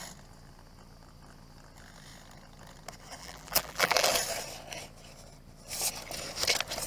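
Handling noise on the model biplane's onboard camera: a sharp click about three and a half seconds in, then about a second of scraping and rustling as the foam airframe is picked up and tilted, and more bursts of scraping near the end. No motor is running.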